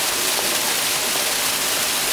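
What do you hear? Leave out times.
Steady, even rush of a waterfall's falling water.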